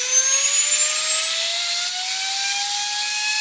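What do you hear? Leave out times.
A vacuum cleaner runs, driving a homemade air-turbine rotary tool whose twin turbines give a high whine.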